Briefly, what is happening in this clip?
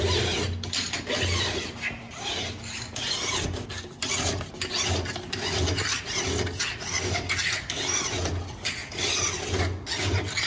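File in a jig rasping back and forth across the steel rails of a Stihl chainsaw bar, in repeated scratchy strokes. The rails are being dressed flat to one even plane because one rail is worn lower, so the chain won't favor one side.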